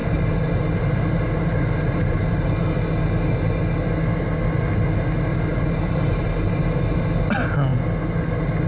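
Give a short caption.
Vehicle engine idling steadily, a low, even rumble.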